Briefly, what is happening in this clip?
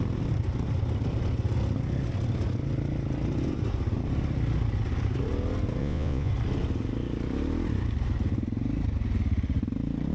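Enduro motorcycle engine running and revving up and down, its pitch rising and falling again and again, with clattering over rough ground.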